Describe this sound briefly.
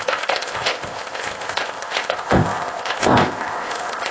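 A wooden window-casing post being set into the groove of the timber sill board and pushed home: a scatter of small wood-on-wood clicks and taps.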